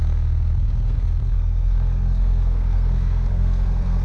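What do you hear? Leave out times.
Piper Warrior II's four-cylinder Lycoming piston engine and propeller running at low power while the aircraft taxis, heard from inside the cabin as a loud, steady drone.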